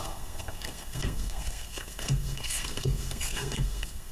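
Baseball cards being flipped through by hand: soft sliding of card stock with irregular light clicks as each card is pulled off the stack.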